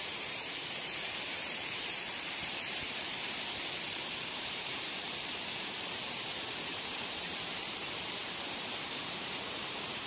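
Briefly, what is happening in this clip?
Running water in a garden cascade, a steady, even rush that does not change.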